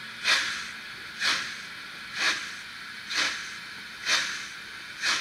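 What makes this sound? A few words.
model train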